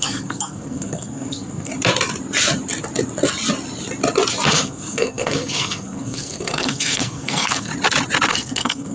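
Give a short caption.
Scissors cutting through a sheet of paper: irregular snips with the paper rustling as it is held and turned.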